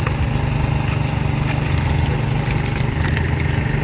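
A small engine running steadily as a low, even drone, with a few faint clicks and rattles in the middle from the bamboo fish trap being handled.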